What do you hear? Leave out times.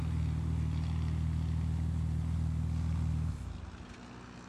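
Audi B5 RS4's twin-turbo V6 through a Milltek exhaust with catless 3-inch downpipes, heard at the tailpipes.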